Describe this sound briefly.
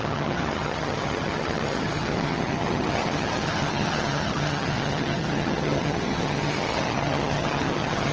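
Wind buffeting the microphone over surf on a beach: a steady rushing noise that swells and eases.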